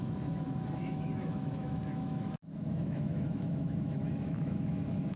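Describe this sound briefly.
Passenger train running at speed, heard from inside the carriage: a steady low rumble of wheels and running gear.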